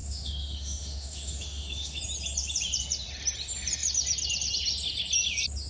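Birds singing, several overlapping songs of quick high chirps and trills, over a faint steady low hum.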